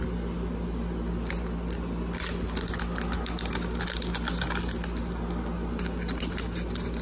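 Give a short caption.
Foil trading card packs crinkling and tearing as they are handled and ripped open.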